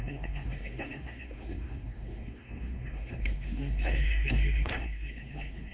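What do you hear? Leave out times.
Tropical insects buzzing steadily, with a fast pulsing chirp running through it, over a low rumble.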